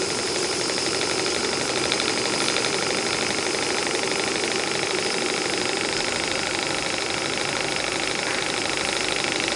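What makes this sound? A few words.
steam engine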